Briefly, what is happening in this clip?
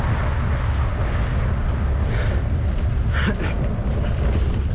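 Steady wind buffeting on the microphone of a camera carried on a mountain bike while riding, with scattered clicks and rattles from the bike running over the ground.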